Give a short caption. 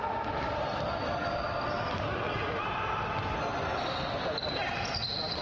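A basketball bouncing on a hardwood gym floor during play, with voices echoing around a large gymnasium.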